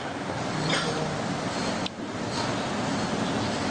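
Steady rushing background noise of a busy open-fronted eatery, like fan and street noise blended together, with a brief drop about two seconds in.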